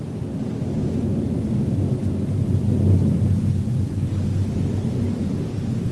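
A low, steady rumble that swells towards the middle and eases off again.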